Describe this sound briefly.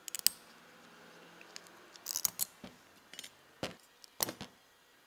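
Metal brake parts and hand tools being handled: clinks, taps and clanks of steel on steel.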